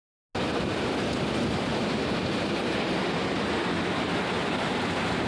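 Heavy hurricane rain falling on flooded ground, a steady even hiss that starts just under half a second in.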